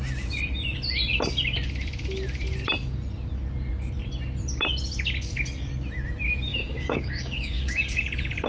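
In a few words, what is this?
trowel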